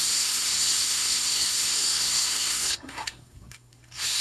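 Cordless drill with a paddle mixing bit stirring a bucket of liquid clay slurry, its motor whining steadily. It stops suddenly about three seconds in and starts again about a second later, the whine rising back up to speed.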